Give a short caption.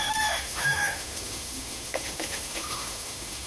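Metal knife, spoon and scissors clicking and scraping against a ceramic plate as fried tofu-and-soy 'meat' is cut up, in short sharp clinks scattered throughout.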